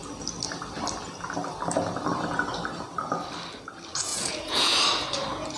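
Crushed black grapes squeezed by hand through a cloth in a funnel: faint wet squishing and juice dripping, with a brief louder rush of sound about four seconds in.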